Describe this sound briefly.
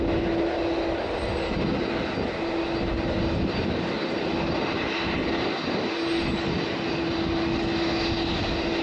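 Jet airliner engines.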